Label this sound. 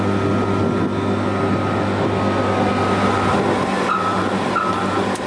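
spindle moulder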